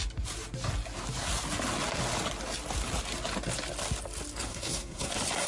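Plastic and foil-faced packaging wrap crinkling and rustling as it is pulled off and handled, loudest about five and a half seconds in.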